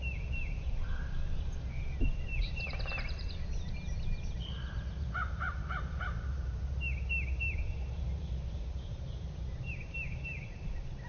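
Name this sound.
turkey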